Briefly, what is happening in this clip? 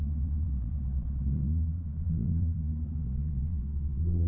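Car engine running and revving with a low rumble.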